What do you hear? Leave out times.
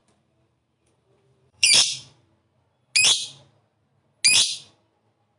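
Lovebird singing its long 'ngekek' trill.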